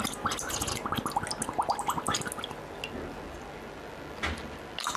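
A husky lapping water from a shallow muddy pool: quick wet laps, about three or four a second, that stop about two and a half seconds in. A short sharp knock follows near the end.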